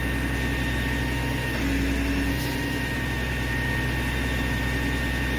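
Heavy truck engine running steadily to drive a hydraulic tie-handling grapple crane, with a steady high whine above the engine note.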